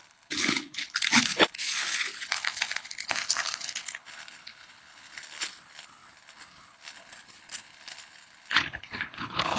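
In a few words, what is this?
kitchen utensils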